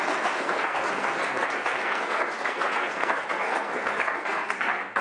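Audience applauding: a dense, steady round of clapping that cuts off quickly near the end.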